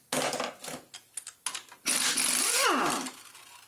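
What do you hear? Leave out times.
A few sharp hammer taps on a differential.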